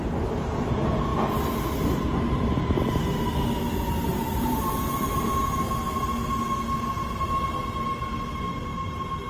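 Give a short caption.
Breda A650 subway train pulling into a station and slowing: a heavy rumble of wheels on the rails.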